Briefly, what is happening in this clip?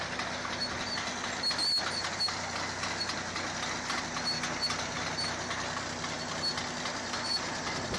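Bulldozer diesel engine running steadily as the machine crawls on its hydrostatic drive, its steel tracks clattering with repeated short high squeaks.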